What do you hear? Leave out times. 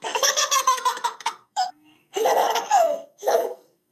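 A baby laughing: a long run of short, high-pitched laughs with brief pauses between them.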